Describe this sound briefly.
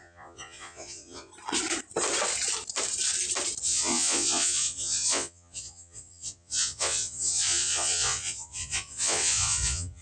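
Crinkling and rustling of thin plastic with small sharp clicks, in irregular spells, as cups of packaged drinking water are handled.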